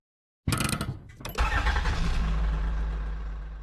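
An engine starting: a short crackling burst of cranking, then it catches about one and a half seconds in with a rev. It settles into a deep rumble that fades away near the end.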